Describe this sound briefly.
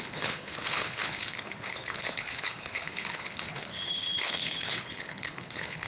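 Crinkly plastic wrappers of small Cadbury Gems candy packets being handled and pulled open by hand.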